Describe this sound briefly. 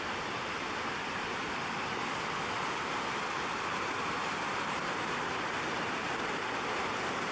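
Fast-flowing creek rushing over rapids.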